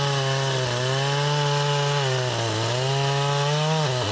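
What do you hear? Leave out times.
Oleo-Mac GSH 510 two-stroke petrol chainsaw at high revs, cutting through a large log. The engine speed dips and recovers several times as the chain bites into the wood.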